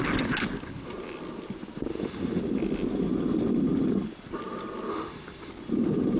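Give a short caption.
Scuba diver breathing through a vintage regulator underwater.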